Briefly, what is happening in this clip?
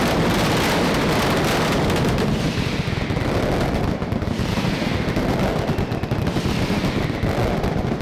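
Mascletà: a continuous, very loud barrage of masclets (heavy firecrackers strung on overhead lines) exploding in rapid succession.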